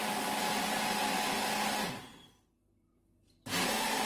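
Personal blender running on a green smoothie at a steady pitch, switched off about two seconds in and winding down, then switched on again about a second and a half later. It is being run in bursts to blend the smoothie smooth.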